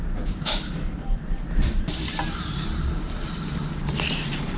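Soft rustling and scraping of paper being handled at a table, in a few short scratchy bursts over a low steady hum.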